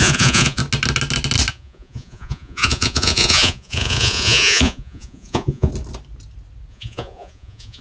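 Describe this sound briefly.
Stretch-release battery adhesive strips being pulled out from under an iPhone XS Max battery.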